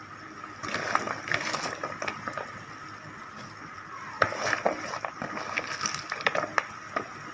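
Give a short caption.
A pot of tom yam soup simmering.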